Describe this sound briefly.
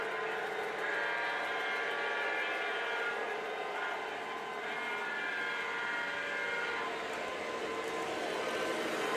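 Lionel O-gauge Union Pacific DD35A model diesel locomotives running as a pair on three-rail track: a steady running din of motors, gearing and wheels on the rails.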